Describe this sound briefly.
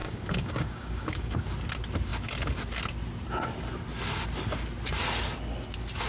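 Right-angle Phillips screwdriver turning out the screws of a car's center-dash speaker housing: irregular small metallic clicks and ticks with some handling rustle, over a steady low hum.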